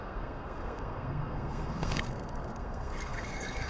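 Steady low rumble of road traffic from the highway bridges overhead, with a single sharp click about halfway through and a faint light rattle near the end.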